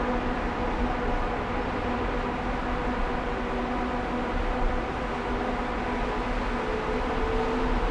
Tehran Province, Tehran, Resalat Tunnel, Iran - Resalat tunnel